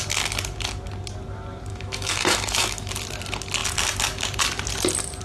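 Wrapping on a small L.O.L. Surprise toy package crinkling and tearing as it is pulled open by hand, in a run of short crackles with one sharper, louder crack about two seconds in.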